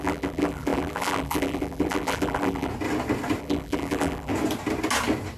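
Torx screwdriver backing screws out of an amplifier's chassis: a run of small scratchy clicks and ticks, with a few louder sharp clicks about a second in and again near the end.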